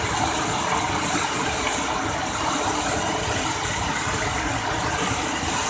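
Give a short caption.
Waterfall crashing onto rocks into a pool.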